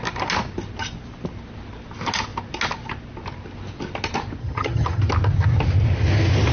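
Sharp plastic clicks and taps as a small action figure is snapped into the head of a Power Rangers Samurai Megazord toy, a handful of separate clicks. From about four and a half seconds in, a low rumble with a hiss takes over.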